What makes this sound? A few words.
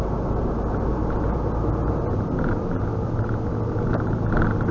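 truck engine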